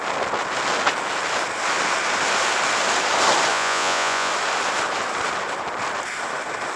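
Wind rushing over the microphone of a camera on a road bike moving at speed, a steady rush that grows a little louder about three seconds in, with one short click about a second in.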